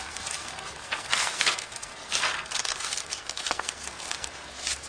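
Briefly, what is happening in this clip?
A drawing tool scratching and rubbing across paper in irregular strokes of varying length, a few of them louder and longer.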